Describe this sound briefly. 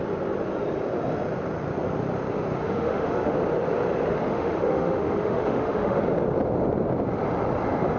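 Steady wind rush over an action camera's microphone from riding an electric scooter, mixed with the running of motorcycles and other traffic close around it.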